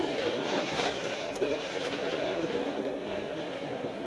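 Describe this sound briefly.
Riding noise from a cyclocross bike's on-board camera.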